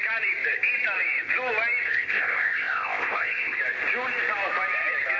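A man's voice received over HF single-sideband radio on the 10-metre band, played through a Yaesu FTdx5000 transceiver: narrow, tinny speech with a steady low hum beneath it.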